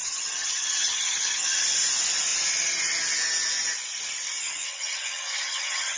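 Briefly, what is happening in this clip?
Electric angle grinder running at full speed and cutting off the protruding steel tips of self-tapping screws, with a steady high whine.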